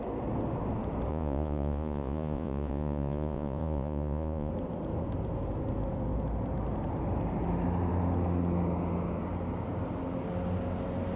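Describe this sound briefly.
Electric-converted Kawasaki KLX motorcycle accelerating.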